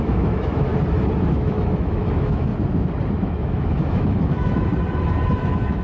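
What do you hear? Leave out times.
Nankai electric commuter trains running through the station.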